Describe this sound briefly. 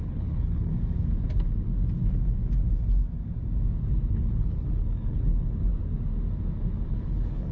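Renault Megane 4 on the move, a steady low rumble of engine and road noise.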